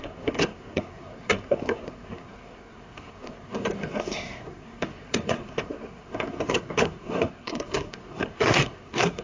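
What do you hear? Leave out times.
Irregular clicks, knocks and rustling of small hard objects being handled and moved about.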